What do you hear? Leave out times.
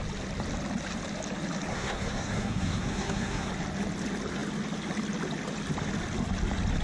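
Water rushing and splashing along the hull of a canoe moving through the water.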